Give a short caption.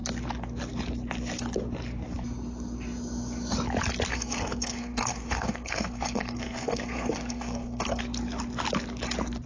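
Dogs licking and smacking at a soft pumpkin-and-yogurt mixture held out on a spoon.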